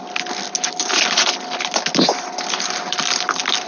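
Plastic magnetic building tiles clicking and clattering as they are handled and snapped onto a tile structure, a scatter of small irregular clicks.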